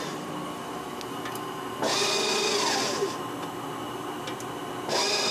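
1990 CCI Citron 16 x 28 surface grinder running with its hydraulic table traversing and automatic cross feed engaged: a steady machine hum, with a loud hissing rush of just over a second recurring about every three seconds as the table cycles.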